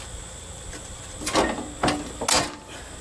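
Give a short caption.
Heavy steel John Deere Model 31 rototiller being manhandled into its mounts on a garden tractor.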